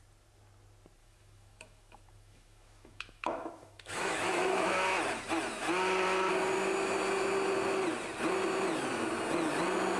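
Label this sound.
immersion blender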